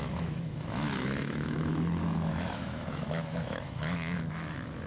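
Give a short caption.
Motocross dirt bike engines revving and passing. The pitch glides up and down again and again with throttle and gear changes, and the sound swells loudest several times as bikes come close.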